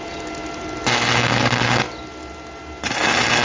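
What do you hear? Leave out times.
Stick welding: the arc between the electrode rod and the steel crackles and sizzles in bursts as it is struck and broken.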